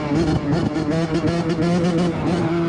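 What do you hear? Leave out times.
Suzuki RM85 two-stroke dirt bike engine under way.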